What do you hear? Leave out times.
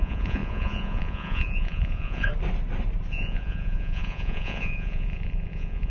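Dash cam audio from inside a moving vehicle.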